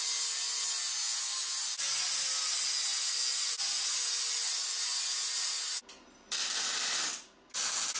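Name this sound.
welding arc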